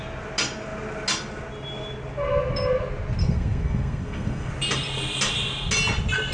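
A long steel bar clanking against a truck's wheel as it is worked, seven sharp metallic clanks with a brief ring, three in the first second and a half and four more near the end. A low steady engine rumble runs underneath and swells in the middle.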